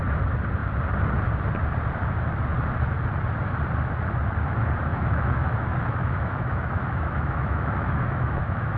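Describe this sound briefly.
Piston bomber engines droning steadily.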